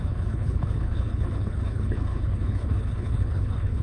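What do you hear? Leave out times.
Volvo semi truck's diesel engine idling steadily, heard inside the cab, a constant low rumble, while its air compressor builds system pressure toward the air governor's cut-out.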